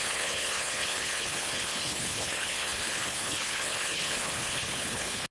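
Angle grinder with an abrasive cutting disc slicing through the steel shell of a fire extinguisher cylinder: a steady, hissing grind that cuts off suddenly near the end.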